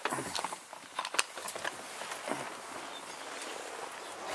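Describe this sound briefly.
Handling noise from a hand-held camera being carried out of a truck cab.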